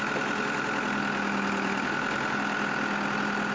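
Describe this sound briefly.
New Holland LB110 backhoe loader's diesel engine idling steadily, with a constant high whine running over it.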